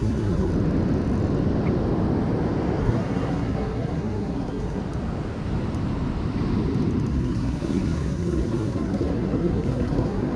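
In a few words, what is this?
surf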